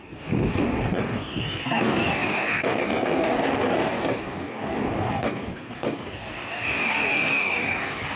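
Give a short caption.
Fireworks going off.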